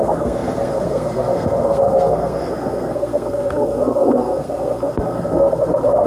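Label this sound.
aquarium filter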